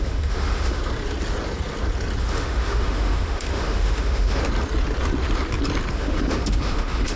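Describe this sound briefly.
Bicycle ride heard from the bike: wind rumbling on the microphone over rolling noise.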